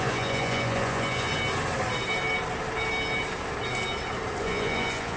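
Forklift engine running under load with its travel warning beeper sounding in a steady series, about one short beep a second.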